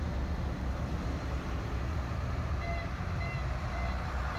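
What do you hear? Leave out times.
Diesel engines of farm tractors (a Kubota, a John Deere and a Massey Ferguson) running as they drive past one after another.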